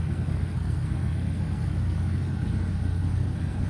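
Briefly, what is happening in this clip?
The KiHa 47 diesel railcar's original DMF15HSA horizontal six-cylinder diesel engine working under power as the train gathers speed, heard from inside the passenger car.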